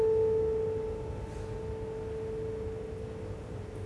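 A grand piano's final note, struck just before and held with the pedal, rings as a single pure tone and dies away slowly at the end of the piece.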